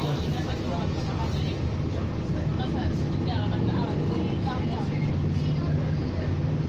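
Diesel engine of a 2007 New Flyer D40LFR city bus idling at a stop, a steady low hum heard from inside the passenger cabin, with faint voices of passengers in the background.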